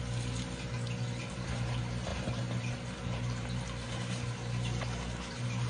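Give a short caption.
Paper towel being pressed and rubbed over wet raw pork ribs to pat them dry: soft, intermittent rustling and damp squishing, over a steady low hum.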